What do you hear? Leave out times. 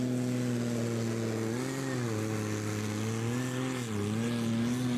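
Diesel pulling tractor's engine running at full load as it drags the weight sled, a loud steady note that wavers several times.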